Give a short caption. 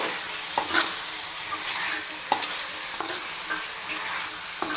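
Mutton pieces and eggs sizzling in a metal kadai while a steel spatula stirs them, scraping and clinking against the pan at irregular moments over a steady frying hiss.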